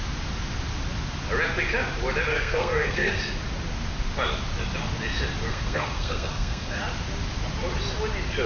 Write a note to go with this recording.
the steve henshaw gold cup 2022 ... lightweight and 650 twins qualifying ... dpa 4060s clipped to bag to zoom f6 ...